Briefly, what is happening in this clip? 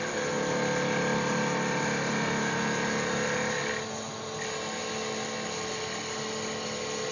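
Automatic CNC mini wood lathe running.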